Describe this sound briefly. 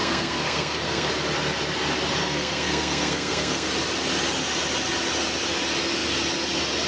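A hall of nylon zipper coil forming machines running together: loud, steady machine noise with a faint steady whine.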